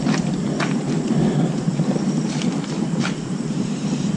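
Small wood fire burning low, giving a few scattered sharp crackles over a steady low rush.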